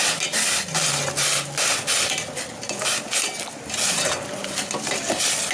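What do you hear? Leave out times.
Water splashing and sloshing as red chili peppers are washed by hand in a stainless steel bowl of water, with light clinks against the bowl.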